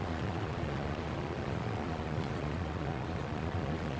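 Steady wind rumbling on the microphone over the wash of choppy sea water, with no distinct events.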